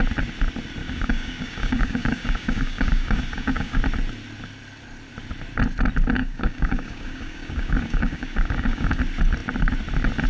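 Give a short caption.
Sport ATV's engine running under way over rough, rocky ground, with frequent short knocks and rattles from the bumps.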